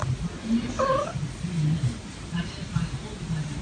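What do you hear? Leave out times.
Domestic cat meowing while being stroked.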